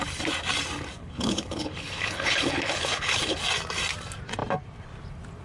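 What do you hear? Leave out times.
Gravel and small stones scraped and stirred by hand in a shallow metal pan.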